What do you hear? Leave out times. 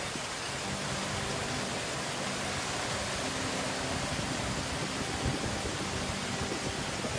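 Waterfall pouring down a rock face into a rock pool: a steady, even rush of falling and splashing water.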